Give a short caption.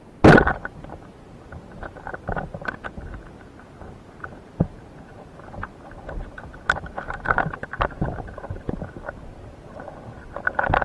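Underwater sound picked up by a spearfisher's camera.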